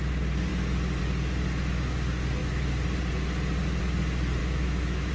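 Steady low hum with a faint hiss, unchanging throughout, with no distinct knocks or scrapes.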